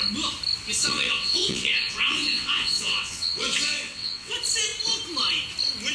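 Cricket chirping steadily, one short high chirp about twice a second, over men's voices talking.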